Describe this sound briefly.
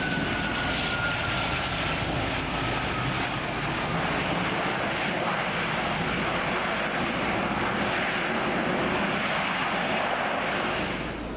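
Twin-engine business jet's engines: a steady distant hum.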